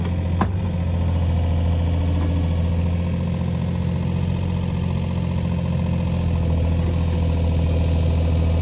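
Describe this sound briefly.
John Deere mini excavator's diesel engine running steadily while its hydraulic arm works a wooden fence post.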